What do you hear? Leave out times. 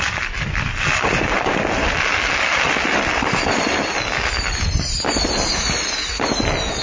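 New Year's Eve fireworks going off: a dense run of bangs and crackling, with sharper single cracks scattered through.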